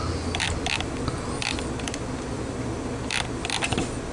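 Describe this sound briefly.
Computer keyboard being typed on: scattered, irregular keystrokes and clicks with uneven gaps between them.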